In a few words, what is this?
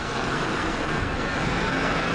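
bus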